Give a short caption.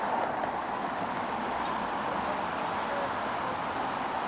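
Steady road traffic noise from cars passing close by on a city street.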